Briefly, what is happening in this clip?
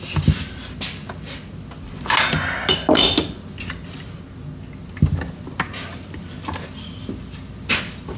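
Light clicks, knocks and clatter of chainsaw parts and tools being handled on a workbench.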